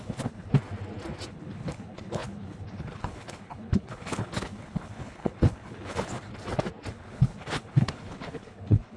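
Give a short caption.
Unpacking sounds: a cardboard box and moulded pulp tray being handled, with paper and plastic bags rustling and irregular taps and knocks.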